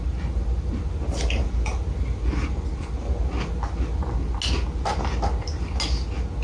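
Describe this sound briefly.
Scattered clicks of a metal spoon against a glass bowl as cereal in milk is scooped and eaten.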